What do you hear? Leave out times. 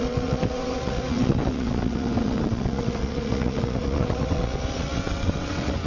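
Honda CBR600 F2's inline-four engine under way.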